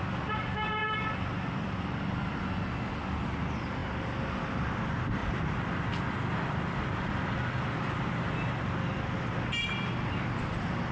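Steady street traffic rumble, with a vehicle horn tooting briefly about half a second in and a short higher-pitched beep about nine and a half seconds in.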